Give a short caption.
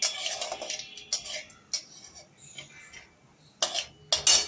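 A long metal spatula scraping and clinking against a metal kadai while stirring whole spices in hot oil. The strokes come irregularly.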